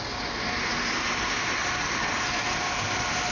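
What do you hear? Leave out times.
A passenger train passing close by a station platform.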